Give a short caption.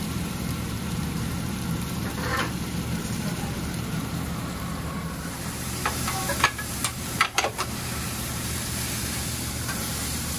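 Egg-and-vegetable omelet frying in butter on a flat-top griddle: a steady sizzle over a low hum.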